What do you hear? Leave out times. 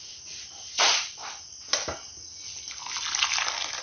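Fish broth being poured from an aluminium pot into a ceramic bowl, faint: a few brief knocks and splashes.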